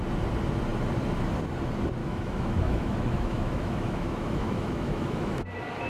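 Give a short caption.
Steady rumble and hum of an airport terminal.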